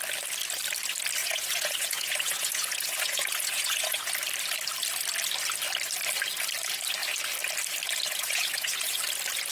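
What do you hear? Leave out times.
Water trickling steadily from tier to tier of a small terracotta-pot fountain and splashing into the water-filled bottom pot, with a constant patter of small splashes.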